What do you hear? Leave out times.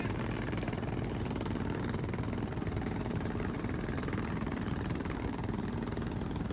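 Motorboat engine running steadily, heard from on board the boat.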